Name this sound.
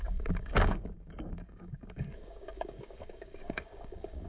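speargun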